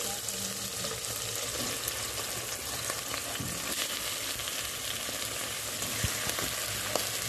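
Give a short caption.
Squid pieces and sautéed onion sizzling in hot oil in an aluminium pot, with a few soft clicks as the squid is dropped in by hand.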